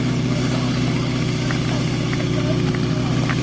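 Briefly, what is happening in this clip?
Portable fire pump's small engine idling steadily, with faint voices of people around it.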